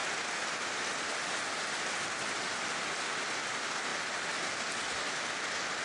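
Large audience applauding steadily in a packed hall.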